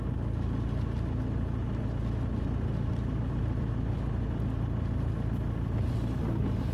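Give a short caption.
Strong wind buffeting a parked car, heard from inside the cabin as a steady low rumble.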